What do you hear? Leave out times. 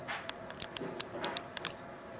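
Café room tone.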